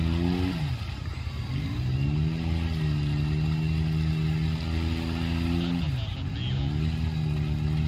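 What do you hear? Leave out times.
Off-road vehicle's engine revving hard and unevenly.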